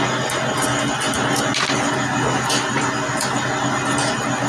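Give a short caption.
Double-sided tape being handled and peeled with the fingers.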